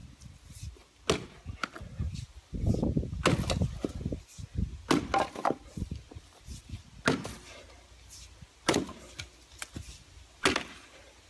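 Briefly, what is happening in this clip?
Fiskars X27 splitting axe chopping into a round of freshly cut red oak.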